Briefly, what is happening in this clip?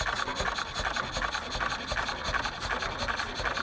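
1927 Reilstad single-cylinder engine running steadily, with a quick, even beat.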